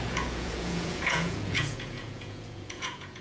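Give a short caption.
Metal clicks and knocks from a small manual roller die-cutting press as its handle and adjusting parts are worked by hand.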